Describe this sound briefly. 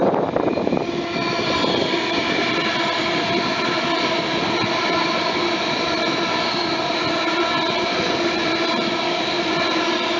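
Class 390 Pendolino electric train passing through the station at speed, right alongside the platform. A fluctuating rushing noise comes first.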